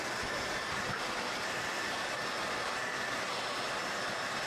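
Handheld hair dryer running steadily: a continuous rush of blown air with a faint motor whine.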